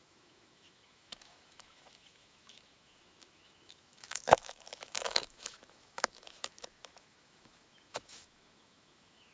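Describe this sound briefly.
Knife cutting into a trout against a wooden log.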